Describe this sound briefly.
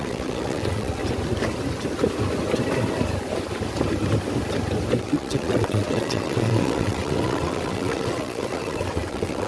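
Motorcycle engine running steadily at low speed over a rough, stony dirt track, with wind buffeting the microphone and a few short knocks from the bumpy ground.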